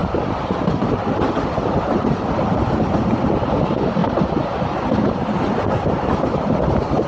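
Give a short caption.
Narrow-gauge steam railway carriage running along the track, heard at the open window: a steady rumble with frequent clicks and knocks of the wheels over the rail joints.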